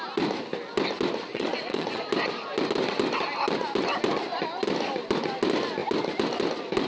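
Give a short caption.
Fireworks display.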